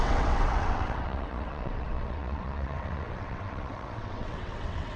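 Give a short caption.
Street traffic.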